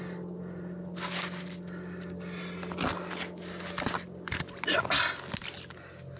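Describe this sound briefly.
A gillnet being worked by hand on the ice, a fish being pulled free of the wet mesh, heard as scattered crunches and clicks of ice, snow and net. A steady low hum runs underneath.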